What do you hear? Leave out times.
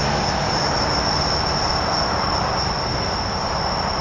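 Crickets chirring in one steady high-pitched tone, over the running noise of a slowly moving locomotive in a rail yard.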